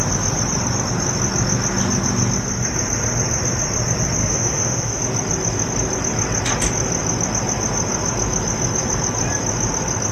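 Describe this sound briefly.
Crickets trilling without a break, one steady high-pitched trill, over a low background rumble.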